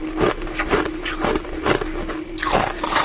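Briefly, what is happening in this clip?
Close-up crunching and chewing of mouthfuls of icy frozen food, a rapid run of crisp crunches, with a spoon scraping in a plastic tub. A steady low hum runs underneath.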